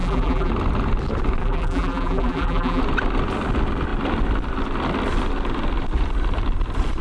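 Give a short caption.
Wind buffeting the microphone on an open boat.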